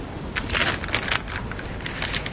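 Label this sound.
plastic packaging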